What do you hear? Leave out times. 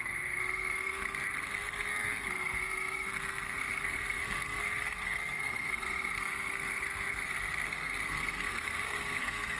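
Onboard sound of a Formula Jedi single-seater racing car's engine at full throttle, rising in pitch through quick upshifts.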